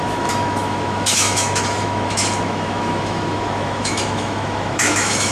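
Steady electric hum with a thin high tone at the platform beside the standing 285-series Sunrise Express train, broken by several short sharp metallic clinks, the loudest about a second in and again about four and a half seconds in.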